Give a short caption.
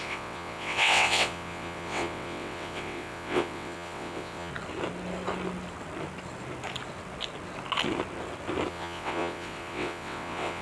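Kerupuk crackers being bitten and chewed.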